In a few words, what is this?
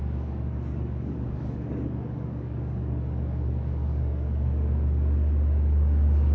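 hum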